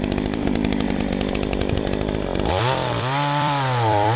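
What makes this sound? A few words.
chainsaw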